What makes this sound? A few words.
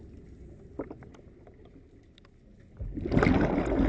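water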